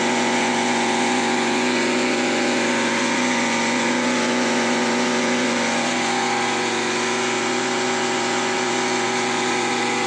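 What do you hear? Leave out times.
A 10 HP herb grinding machine running steadily: a constant loud mechanical hum made of several steady tones, with an even rushing noise over it.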